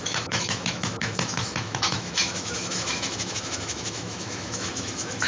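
A quick run of about a dozen sharp clicks over two seconds, coming slightly faster toward the end, then faint room noise.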